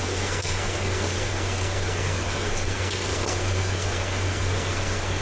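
Batter-coated eggplant slices (beguni) deep-frying in hot oil in a kadai: a steady sizzle with scattered crackles and pops, over a low steady hum.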